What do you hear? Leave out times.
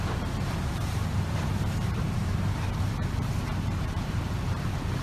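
Strong wind buffeting the microphone, a steady low rumble with no distinct impacts.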